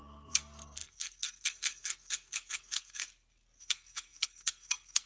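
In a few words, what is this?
clicking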